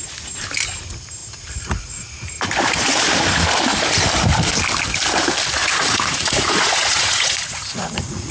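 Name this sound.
fish splashing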